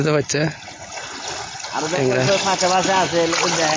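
A man's voice speaking, broken by a pause from about one to two seconds in, under which faint water trickles and sloshes around a man wading through a shallow river.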